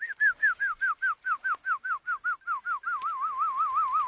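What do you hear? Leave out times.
A person whistling to call livestock.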